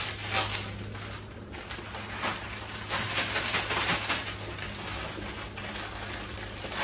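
Plastic crinkling and rustling as saltine crackers are handled out of their sleeve and slid into a zip-top plastic bag, with a louder rustle near the end.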